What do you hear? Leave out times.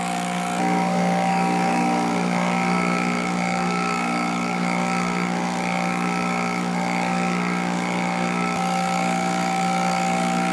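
Impact mill running steadily as a blower, a constant hum with a high whine over it as it pulverizes ore and blows it through a hose into an air cyclone.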